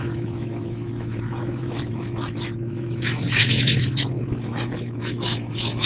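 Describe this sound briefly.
A steady low mechanical hum, with scattered brief scraping and rustling noises over it.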